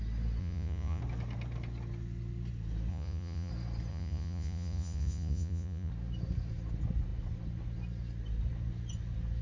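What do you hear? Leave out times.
Diesel engine of heavy earthmoving machinery running steadily.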